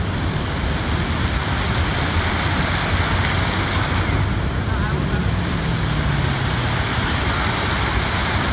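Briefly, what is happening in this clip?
Rows of fountain jets spraying and splashing back onto the lake: a steady rush of falling water.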